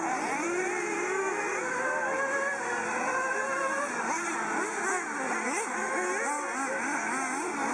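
Several 1/8-scale nitro RC buggies racing, their small engines revving up and down in overlapping, constantly rising and falling whines.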